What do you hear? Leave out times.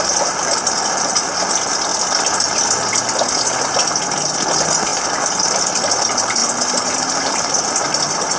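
A heating tool playing on a fine woven wire mesh makes a steady rushing hiss.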